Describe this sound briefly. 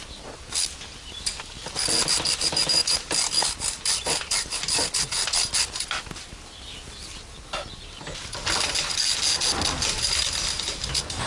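Hand ratchet clicking in several spurts as fasteners are worked loose, with scattered sharp metal clicks and clinks in between.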